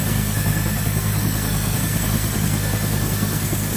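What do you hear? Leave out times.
Helicopter running close by.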